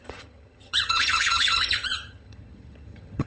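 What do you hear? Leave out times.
Squeaky plush dog toy squeaking over and over as it is squeezed, in quick runs of high-pitched squeaks with short pauses between them.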